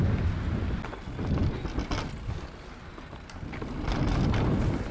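Mountain bike riding down a dirt forest trail: tyres rolling over dirt, leaves and roots while the bike's frame and parts rattle. The rumble is loudest at the start and swells again about four seconds in.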